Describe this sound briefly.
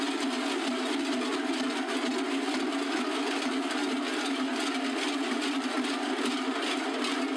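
Many large cencerros (cowbells) strapped to the backs of a marching troupe of bell-wearers clang together with every step. They make one dense, steady, loud din.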